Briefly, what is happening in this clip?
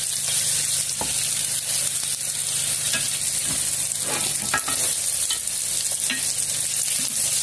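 Chinese chive pockets pan-frying in oil in an enamelled cast-iron pan.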